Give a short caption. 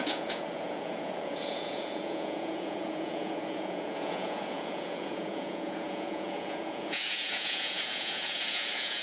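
SNK CNC lathe running through a machining cycle: a steady mechanical hum with a constant whine.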